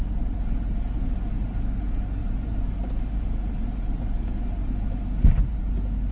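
Hyundai Kona N Line's engine idling, a steady low rumble heard inside the cabin, with one short thump about five seconds in.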